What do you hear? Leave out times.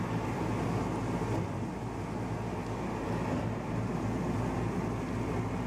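LXTP 5000 spiral-brush potato peeling and washing machine running: a steady low mechanical hum under the continuous churn of potatoes tumbling against the brushes and the hiss of the spray jets.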